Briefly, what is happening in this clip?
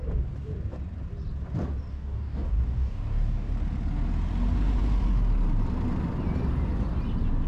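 A motor vehicle driving along the road.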